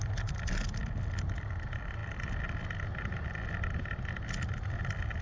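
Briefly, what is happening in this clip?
Steady wind rumble and road noise from a bicycle-mounted GoPro while riding.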